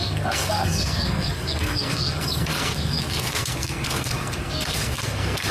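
Large cardboard washing-machine carton being gripped and shifted, giving scattered short knocks and scrapes. About half a second in, a small bird chirps rapidly for a couple of seconds.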